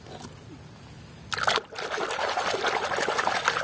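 A few light clicks of plastic toys knocking together, then, about one and a half seconds in, muddy water splashing and sloshing in a plastic basin as a hand scrubs a toy in it.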